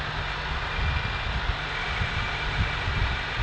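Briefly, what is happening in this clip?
Metal lathe running, its four-jaw chuck spinning as the cutting tool turns a steel shaft: a steady mechanical whir with a low thrum.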